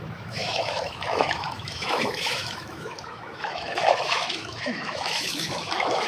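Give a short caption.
Shallow river water splashing and trickling in a series of irregular splashes as people wade through it and one scoops handfuls of water onto his face.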